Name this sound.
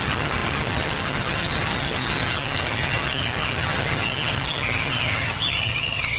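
rain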